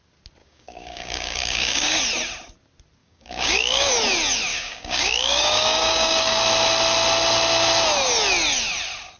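Cordless drill run three times with its bit against a steel frame beam, marking small starter indentations for bolt holes. Each run rises in pitch as the motor spins up. The last is the longest, holding steady for a few seconds before it winds down.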